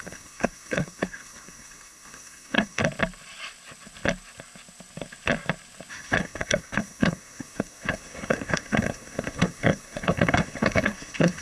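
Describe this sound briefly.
Mountain bike clattering down a rough dirt trail.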